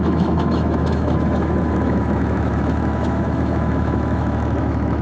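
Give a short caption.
Fiat 480 tractor's three-cylinder diesel engine running steadily under load while it drives a rotary tiller through the PTO, with a thin, steady whine over the engine note. The tractor is said to have a PTO gear problem.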